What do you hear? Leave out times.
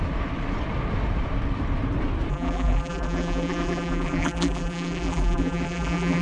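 Steady rumble of wind and road noise on the microphone of a camera riding on a bicycle.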